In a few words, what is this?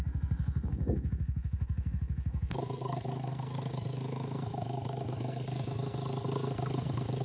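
ATV engine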